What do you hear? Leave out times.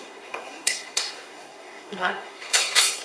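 Forks and spoons clinking and scraping against ceramic plates and soup cups during a meal.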